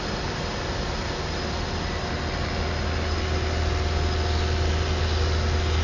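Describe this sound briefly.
ESCO PM III 1530 abrasive-wire CNC profile saw running as it cuts a dense polyisocyanurate foam block, a steady low machine hum that slowly swells and eases.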